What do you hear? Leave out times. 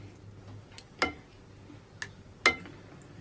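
Spoon clinking against the rim of a glass jug while turnip pickle is spooned in.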